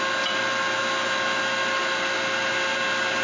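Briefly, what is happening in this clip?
Steady machine drone, an even hiss with a few steady tones over it, as from a running motor or fan.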